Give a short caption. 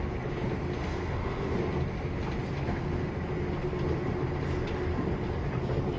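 Irish Rail passenger train running fast, heard from on board: a steady rumble of wheels on track, with a few sharp clicks.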